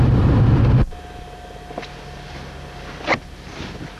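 Car running, heard from inside the cabin as it moves slowly, cut off abruptly about a second in where the recording is paused. After the cut, a quiet background with a faint steady tone and two short sharp clicks, the second louder.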